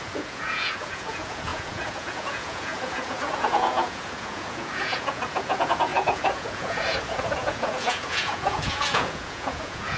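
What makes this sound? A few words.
chicken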